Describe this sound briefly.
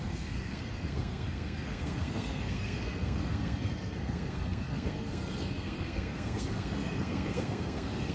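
Freight train's double-stack intermodal well cars rolling past close by: a steady rumble of steel wheels on rail, with a faint high wheel squeal and scattered clicks.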